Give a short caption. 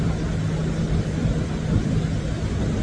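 Airplane passing overhead.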